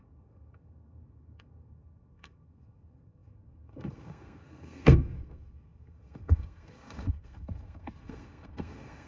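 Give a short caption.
Rear seat back and centre armrest of a BMW X6 being folded and latched: scattered clicks, rustling of leather and trim, and several thumps.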